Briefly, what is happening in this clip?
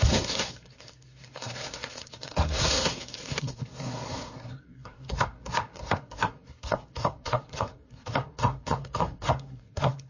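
Knife chopping on a cutting board.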